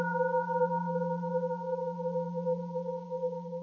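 A Buddhist bowl bell (qing) ringing out after a single strike, several steady tones dying slowly away with a wavering pulse about twice a second, and fading near the end.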